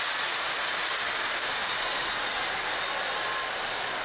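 Large audience applauding, a steady, even wash of clapping that eases off slightly.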